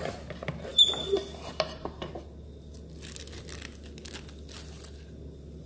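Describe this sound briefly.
Plastic sheeting crinkling and rustling as concha topping is pressed flat in an aluminium tortilla press and peeled off the plate, with a few sharp knocks from the metal press being handled.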